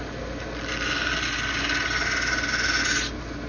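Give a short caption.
Plume agate cabochon on a dop stick held against a spinning cabochon-machine wheel.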